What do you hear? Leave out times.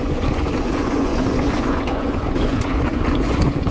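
Mountain bike descending a rough downhill trail, heard from a GoPro on the rider: a steady rumble of tyres and wind buffeting the microphone, with many sharp knocks and rattles as the bike goes over rough ground.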